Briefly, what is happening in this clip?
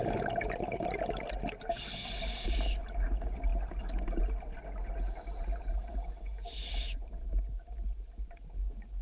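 Scuba diver breathing through a regulator underwater.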